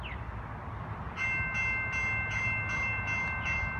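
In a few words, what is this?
crossing bell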